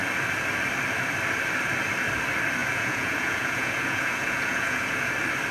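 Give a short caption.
Zanussi ZWF844B3PW washing machine filling, with water hissing steadily as it pours into the drum.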